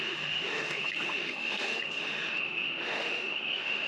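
A bundle of bare-root fruit trees lifted out of a bucket of water, with wet rustling and trickling. Night insects hold a steady high-pitched chirr underneath.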